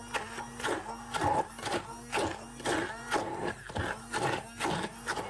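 Electric blender pulsed over and over, about twice a second, each burst spinning up and dropping back. It is chopping onions, carrots, garlic, ginger and herbs in olive oil only roughly, not to a smooth purée.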